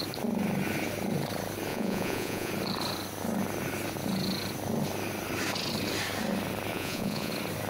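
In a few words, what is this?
cat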